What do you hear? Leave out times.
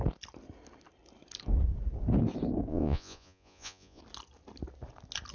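Close-miked eating of mutton curry and rice by hand.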